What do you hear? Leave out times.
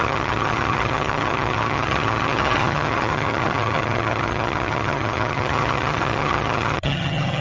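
Tractor engine idling.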